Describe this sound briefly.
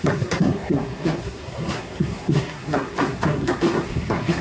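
Fish being cut up on curved bonti blades.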